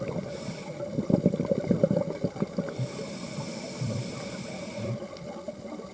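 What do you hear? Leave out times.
Scuba diver breathing through a regulator underwater.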